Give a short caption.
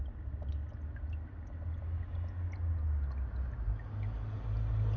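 Small paludarium stream trickling.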